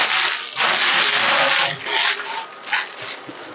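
Plastic bags rustling and crinkling as they are pulled over a loaf of bread: one long rustle of about two seconds, then a few shorter ones.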